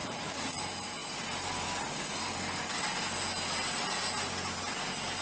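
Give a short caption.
Stick (shielded metal arc) welding on a steel pipe flange: the arc's steady crackling hiss.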